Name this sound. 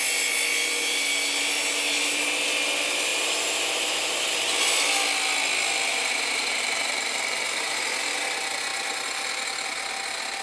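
chop saw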